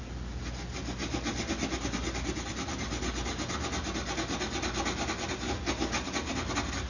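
Coloured pencil shading on paper: quick, even back-and-forth scratching strokes that start about half a second in and stop about six and a half seconds in.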